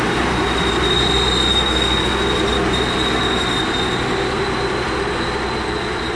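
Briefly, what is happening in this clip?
A train passing close by on the next track.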